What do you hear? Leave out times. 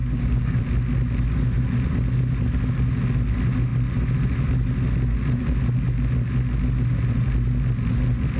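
Yarrow Arrow ultralight's engine and propeller running steadily in level flight: a loud, unvarying drone with no change in pitch.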